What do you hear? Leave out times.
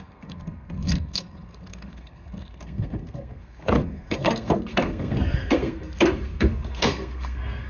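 Rear doors of a Ford Transit Custom panel van being unlocked and swung open, with key and lock rattles.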